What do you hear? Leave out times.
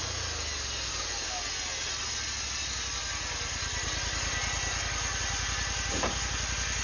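Portable band sawmill running under power, its engine droning steadily as the band blade saws an Eastern White Cedar log.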